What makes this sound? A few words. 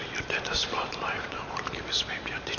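whispering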